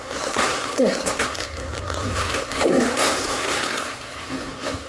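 Clear plastic wrapping crinkling and rustling as a backpack is pulled out of it, with sharp crackles, the loudest about half a second and three seconds in. A couple of short falling vocal sounds come in around the first and third seconds.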